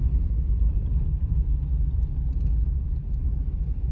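Steady low rumble of a car's engine and tyres heard from inside the cabin while driving along an unpaved lane, with a few faint clicks in the middle.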